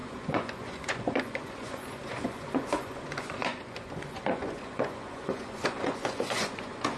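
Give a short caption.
Hands handling and prying at a cardboard retail box with a clear plastic window.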